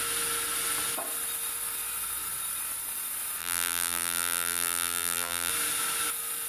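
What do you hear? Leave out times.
Band sawmill running and its blade sawing through a large meranti log, a steady whine over a hissing noise. The noise drops a little and comes back several times as the cut pauses and resumes.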